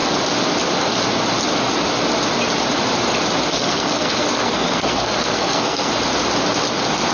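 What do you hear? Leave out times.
Heavy rain falling steadily on pavement, a dense even hiss with countless small drop ticks through it.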